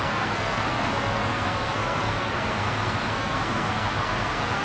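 Steady station ambience: a constant low hum under an even hiss, at a covered platform beside a standing Stadler KISS electric train.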